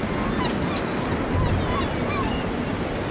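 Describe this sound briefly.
Ocean surf washing steadily, with seagulls calling in short, scattered cries over it.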